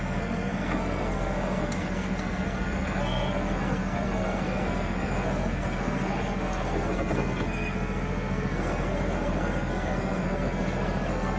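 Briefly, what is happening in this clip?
John Deere 3038E compact tractor's three-cylinder diesel engine running steadily while it powers the backhoe digging a trench.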